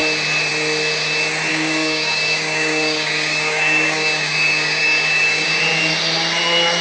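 Random orbital sander with 120-grit abrasive running on a resin-and-timber tabletop: a steady motor whine over a low hum. Near the end the whine rises slightly, then starts to fall as the sander winds down.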